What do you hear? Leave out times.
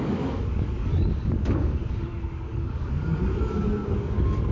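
Rear-loader garbage truck's diesel engine revving up several times to drive the hydraulic packer, with a long rising hydraulic whine as the packer blade cycles. A few sharp knocks come from trash bags and cans going into the hopper.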